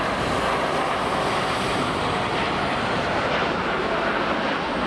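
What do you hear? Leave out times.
Boeing 747-8 freighter's four GEnx turbofans at takeoff thrust as it rotates and climbs out: a steady, loud rush of jet noise.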